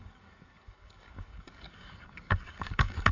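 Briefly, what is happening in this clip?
Underwater, a scuba diver's exhaled breath bubbling out of the regulator.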